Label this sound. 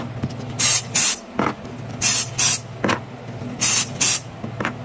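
spray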